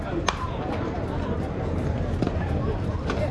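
Softball bat striking the ball once with a sharp crack about half a second in, the hit that puts the batter on the run, over faint background voices and a steady low rumble.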